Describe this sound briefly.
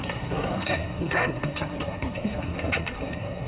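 Close-up eating sounds: chewing and mouth smacks with small clicks of a metal fork against a plate.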